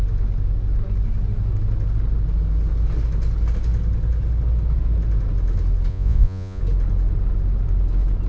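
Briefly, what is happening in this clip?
Open-top double-decker bus on the move: a steady, heavy low rumble of engine and road noise, with wind buffeting the microphone on the open upper deck.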